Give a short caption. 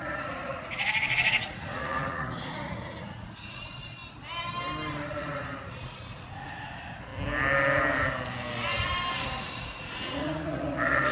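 A large grazing flock of sheep bleating, many wavering calls overlapping one another throughout.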